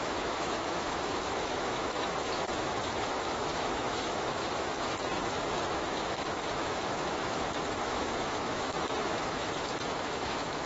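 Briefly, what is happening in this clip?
Campfire crackling.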